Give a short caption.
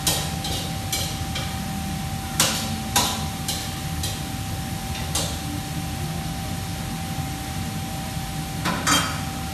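Kitchen clatter: scattered sharp knocks and clinks, irregular and in small clusters, over a steady low rumble and a faint steady whine.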